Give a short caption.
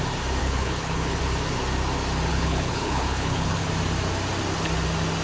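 Porsche 944 S2's 3.0-litre inline four-cylinder engine idling steadily just after a cold start.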